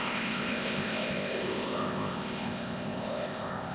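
Steady whir of a running machine, holding several steady tones at once.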